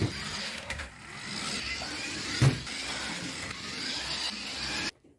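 Small electric motor of a 1:16-scale radio-controlled toy car whirring steadily as it drives across a wooden floor, with two sharp knocks along the way. Near the end the whir cuts off suddenly and a single thump follows.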